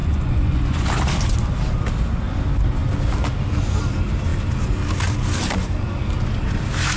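Canvas deck covers being pulled off and folded by hand, giving short rustles and a few sharp knocks, over a steady low rumble.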